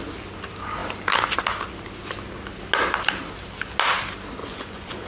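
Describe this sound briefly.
Plastic clicks, taps and rustling as a new air filter is handled and pressed into place on a chainsaw's plastic filter housing by gloved hands, with a few sharper snaps.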